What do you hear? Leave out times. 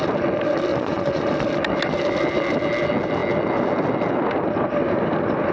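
A vehicle engine running at a steady speed, an unchanging drone with a constant pitch.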